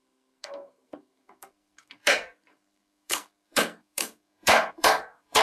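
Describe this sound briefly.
Small magnetic balls clicking sharply as strips and blocks of them are snapped together, in irregular clusters with short quiet gaps.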